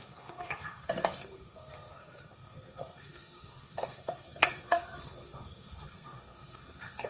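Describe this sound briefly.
Urad dal batter fritters (bhalle) deep-frying in hot oil with a steady sizzle. A few sharp clicks come as more spoonfuls of batter are dropped into the pot.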